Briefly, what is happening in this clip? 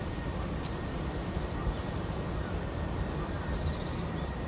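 Steady low outdoor background rumble.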